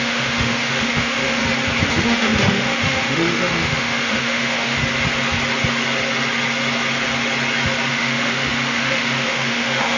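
A steady mechanical hum from an unseen running motor or appliance, with a low drone.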